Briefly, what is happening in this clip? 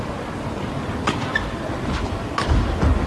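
Badminton rackets striking a shuttlecock during a rally.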